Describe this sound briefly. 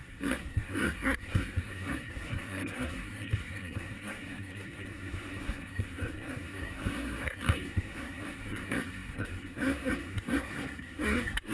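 KTM 250 trail bike engine revving up and down as it is ridden along a bumpy forest trail, with frequent rattles and knocks from the bike over the bumps.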